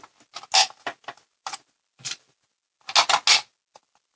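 Short plastic clicks and knocks from handling a power strip's plastic housing: one sharp click just under a second in, a few light ticks, then three quick clicks a little after three seconds in.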